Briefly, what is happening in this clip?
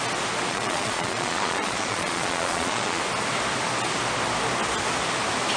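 Steady, even hiss of background noise with no speech.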